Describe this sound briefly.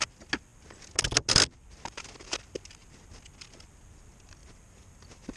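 Metal hand tools clinking and rattling as they are rummaged through and picked up, in a few short bursts.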